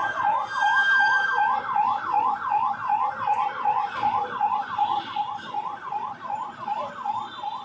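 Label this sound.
siren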